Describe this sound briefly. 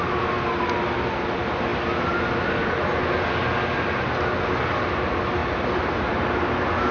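Class 66 diesel-electric locomotive running under load as it approaches at the head of a freight train.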